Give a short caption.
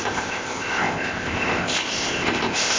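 Freight box cars rolling past close by: a steady rumble of steel wheels on the rails with frequent knocks over the track.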